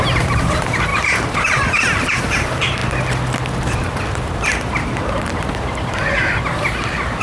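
Crows cawing outdoors, a run of harsh calls about a second in, then a few more later, over a faint low hum.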